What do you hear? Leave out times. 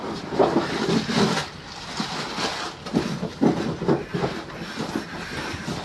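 Irregular rustling and bumping of handling: clothing being pulled out of a red punching bag and moved about on a steel table among plastic-wrapped packs.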